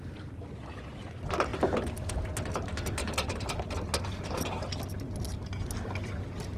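Metal clinking and rattling as the trailer's safety chain is unhooked from the boat's bow: irregular sharp clicks that start about one and a half seconds in and go on to the end.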